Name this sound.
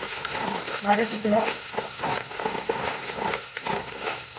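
frying food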